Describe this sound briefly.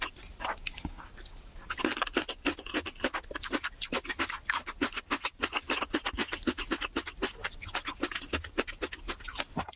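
Close-miked eating sounds of a person eating crab legs and ramen noodles: wet chewing, lip smacks and quick mouth clicks.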